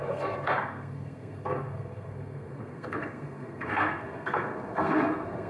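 Small metal parts being handled on a wooden runner: a threaded steel rod set into a hex-shaped hole and a nut and washer fitted onto it. There is a sharp click about half a second in, then several short scrapes and rattles near the end.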